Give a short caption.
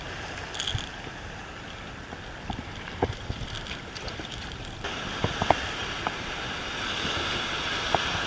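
Waves washing and breaking against jetty rocks, with wind on the microphone. Small clicks and taps of fishing tackle are scattered over it as a hooked fish and its plug are handled.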